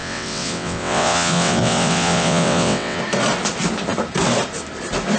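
Rustling and crinkling of a fabric carry bag and plastic wrap as a computer case is pulled up out of its cardboard box, with scattered small clicks and one sharp knock about four and a half seconds in.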